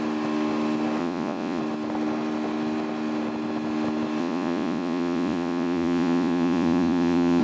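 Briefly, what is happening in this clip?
Motorboat engine running steadily at towing speed, a continuous drone.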